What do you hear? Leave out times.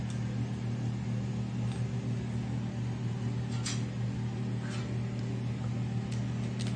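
A steady low electric hum, like a fan motor, with a few faint clicks of a hand screwdriver driving a screw through a plastic bracket into a tiled wall.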